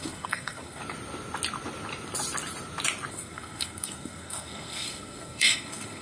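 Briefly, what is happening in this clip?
Close-up mouth sounds of someone chewing egg pasta, with many small clicks of a metal spoon scraping and tapping the plate; one sharp click.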